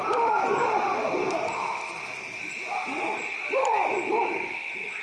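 Chacma baboons calling at night in two bouts of rising and falling calls; the second bout, about three and a half seconds in, is the loudest. A steady high-pitched hum runs beneath.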